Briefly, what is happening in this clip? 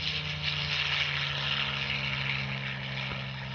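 Piston-engined propeller aircraft running, loud and steady.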